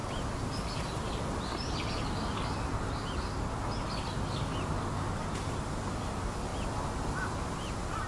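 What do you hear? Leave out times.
Several small birds chirping and twittering on and off, over a steady background hiss, with a few sharp clicks.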